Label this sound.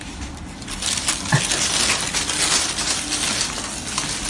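plastic bag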